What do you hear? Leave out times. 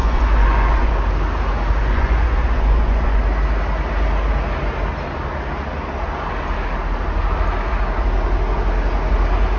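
Steady highway traffic: cars and trucks passing with a deep rumble.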